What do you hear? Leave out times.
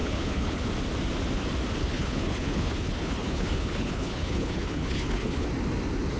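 Loud, steady rush of river water pouring over a low dam's spillway.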